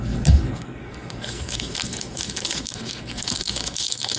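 Foil trading-card pack wrapper crinkling and tearing in the hands as it is opened, a rapid run of sharp crackles starting about a second in and growing louder toward the end.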